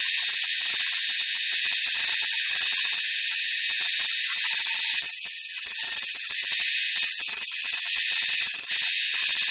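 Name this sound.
band saw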